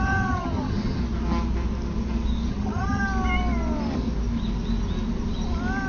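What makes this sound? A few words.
cat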